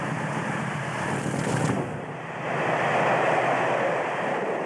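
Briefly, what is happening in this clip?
English Electric Class 50 diesel locomotive hauling passenger coaches at speed. Its 16-cylinder engine note grows steadily louder as it approaches.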